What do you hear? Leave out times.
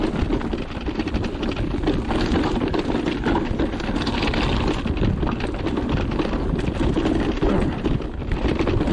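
Merida eONE-SIXTY electric mountain bike riding over rough trail: a continuous clatter of tyre and frame rattle over low rumbling wind noise on the microphone.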